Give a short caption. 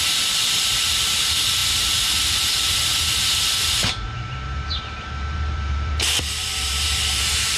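YESWELDER CUT-65DS plasma cutter torch hissing steadily with compressed air.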